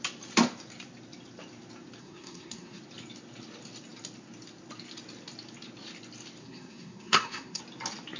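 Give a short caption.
Husky puppy splashing and drinking at a pet water fountain.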